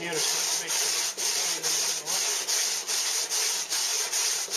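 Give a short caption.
Large coarse-toothed hand saw cutting into a block of soft Bath stone, a gritty rasp on each quick, even back-and-forth stroke.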